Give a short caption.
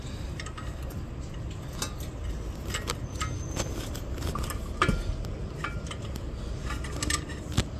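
Scattered light metallic clicks and clinks with a few sharper knocks, from a metal bar and tools working a polyurethane bush, slicked with washing-up liquid, into the rear axle's mounting eye.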